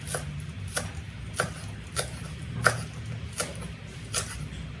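Cleaver chopping green onions on a wooden cutting board: about eight evenly spaced knocks of the blade on the board, a little more than one a second.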